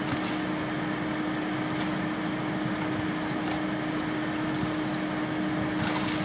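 A vehicle's engine idling steadily, a constant hum under a faint hiss; near the end wind starts buffeting the microphone.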